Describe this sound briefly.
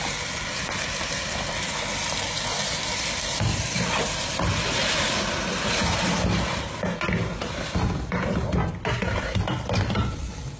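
Fresh tomato pulp being pressed through a plastic colander into the hot pot of okra and meat.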